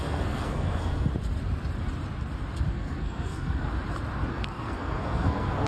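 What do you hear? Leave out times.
Road traffic noise: cars on the road alongside, a steady rumble and hiss.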